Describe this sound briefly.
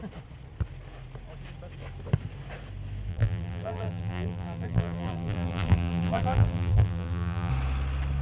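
Futnet ball being kicked back and forth and bouncing on a clay court, heard as irregular sharp knocks through the rally.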